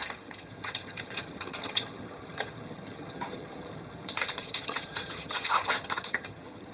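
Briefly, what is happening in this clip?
Trading cards being handled and sorted by hand.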